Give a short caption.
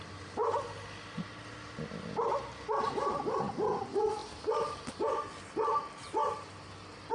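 A dog barking over and over.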